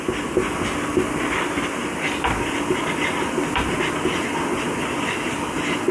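Marker pen writing on a whiteboard: faint, irregular scratches and taps of the tip over a quiet room background.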